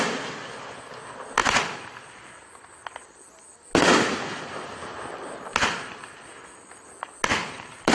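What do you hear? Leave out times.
Magnus Echo Blast, a 500-gram consumer firework cake, firing its shots one after another.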